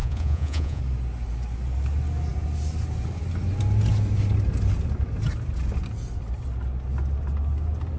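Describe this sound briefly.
Car driving slowly over a dirt and gravel road, heard from inside the car.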